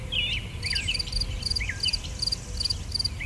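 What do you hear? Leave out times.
Insects chirping in a steady, even pulse, with many short bird chirps scattered over it and a low background rumble.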